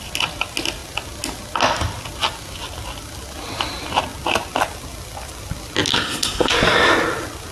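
A small Torx T6 screwdriver backing the last screw out of a 2.5-inch laptop hard drive's metal top cover: a scatter of light ticks and clicks of the bit and screw against the cover. Near the end a short rustling stretch with a few clicks as the screw is lifted away and the screwdriver is set down.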